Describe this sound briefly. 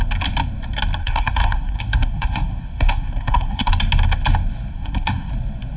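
Typing on a computer keyboard: irregular runs of key clicks with short pauses between them, over a low steady hum.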